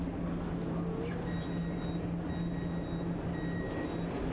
Escalator, departing and arriving trains.
I've been walking from stairs to train.
Olympus LS-11
Warszawa, Poland, 6 December 2017